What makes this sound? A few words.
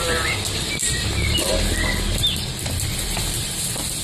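nightingale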